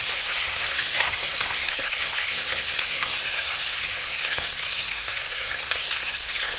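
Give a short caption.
Pieces of pomfret shallow-frying in hot oil in a nonstick pan.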